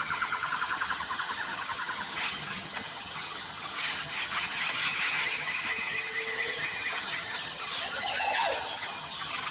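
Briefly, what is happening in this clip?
Outdoor nature ambience of birds calling and insects chirring, with a steady pulsing high trill.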